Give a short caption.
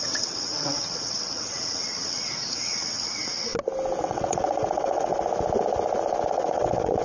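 A steady, high-pitched chorus of insects with a few faint chirps.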